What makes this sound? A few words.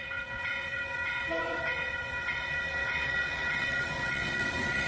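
crossing bell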